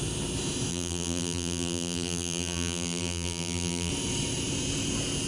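A steady hiss with a low hum under it, unchanging, with no distinct knocks or calls.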